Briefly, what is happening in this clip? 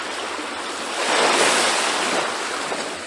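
Small Baltic Sea waves washing up on a sandy shore.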